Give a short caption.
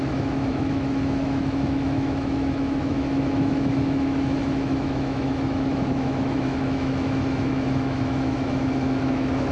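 Honda CB400 Super Four's inline-four engine running at a steady speed while riding, a constant hum that holds one pitch throughout.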